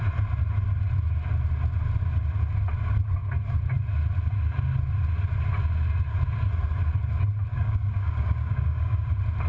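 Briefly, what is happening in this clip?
1994 Ford Bronco driving slowly over dirt and rock, heard from beneath the truck: a steady low engine and drivetrain rumble.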